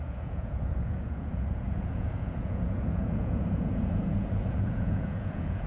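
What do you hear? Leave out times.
Airbus A330-323 airliner's twin Pratt & Whitney PW4000 turbofans at takeoff climb power: a steady low rumble from the jet climbing away.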